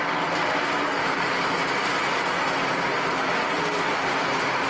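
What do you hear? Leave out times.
A Komatsu PC390-11 HRD demolition excavator's six-cylinder Komatsu SAA6D114E-6 diesel runs steadily under load while its hydraulics work the demolition processor. The machine noise stays loud and even throughout.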